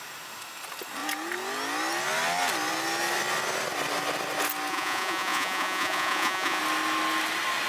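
Chevy truck engine accelerating: its pitch climbs for a second and a half, then drops at an upshift about two and a half seconds in and again just after five seconds, before settling into a steady cruising drone.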